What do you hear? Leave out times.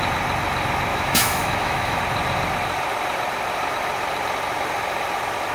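John Deere 8310R tractor's diesel engine running steadily while its hydraulics move the front dozer blade.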